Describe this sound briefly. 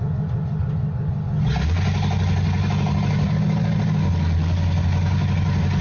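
1955 Chevy panel truck engine running on open headers, heard from the cab while driving.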